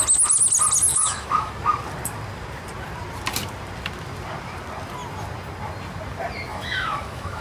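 A small bird chirping in a rapid, high twittering burst for about a second and a half near the start, with a faint falling call later, over steady outdoor background noise.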